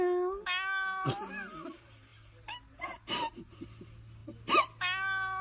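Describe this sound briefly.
Domestic cat meowing, several drawn-out calls that bend up and down in pitch.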